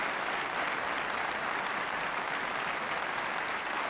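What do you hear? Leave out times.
A large concert-hall audience applauding steadily after a performance: a dense, even wash of many hands clapping that holds at the same level throughout.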